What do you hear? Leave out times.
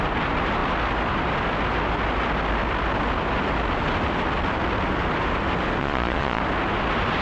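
Loud, steady wind noise buffeting the microphone while riding a bicycle.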